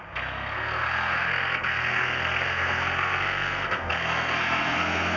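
Two-stroke engine of a KTM 300 XC-W enduro dirt bike running hard under throttle as the bike rides toward the listener, growing fuller near the end.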